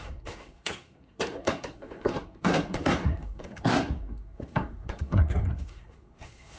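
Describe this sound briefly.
Galvanized steel storage boxes handled and set down on a wooden shelf: a run of metallic clanks, knocks and short scrapes as the lids and boxes are placed and slid.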